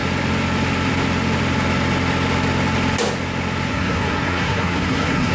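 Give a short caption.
Flatbed tow truck's engine idling steadily, a constant low hum with a few fixed higher tones.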